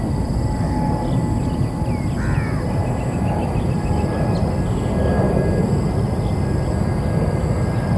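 Crows cawing a few times, with a quick run of short higher notes in the middle, over a steady low rumble.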